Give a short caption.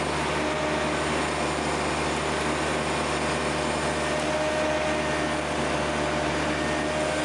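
DOLL Tree Trimmer truck-mounted tree-felling crane running.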